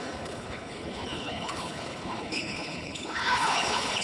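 Badminton rally in a large, echoing hall: rackets hitting the shuttlecock as sharp clicks about half a second and a second and three-quarters in, with a short squeal near the end.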